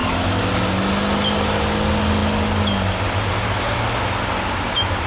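Road traffic with vehicle engines running and idling, including the drone of a heavy truck engine that drops in pitch and fades about two and a half seconds in.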